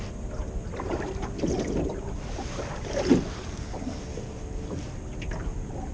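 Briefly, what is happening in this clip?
Small fishing boat at sea: a low rumble of wind and water with a faint steady hum and a few light knocks.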